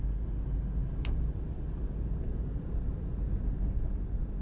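Car driving along a road, heard from inside the cabin: a steady low rumble of engine and tyres, with a single sharp click about a second in.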